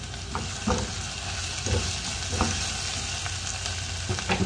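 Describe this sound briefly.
Sliced shallots and garlic sizzling steadily in hot oil in a non-stick pot as they are sautéed until browned, with a spatula now and then scraping and knocking against the pot.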